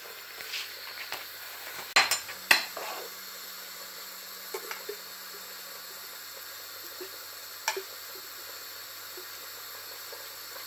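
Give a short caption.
Scattered clinks and taps of a metal spoon and a plastic bottle against a small ceramic ramekin on a countertop, with a little liquid poured in.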